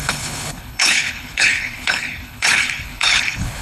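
Chopping into wood: six sharp strikes, about two a second, as the end of a wooden pole is cut to a point against a log.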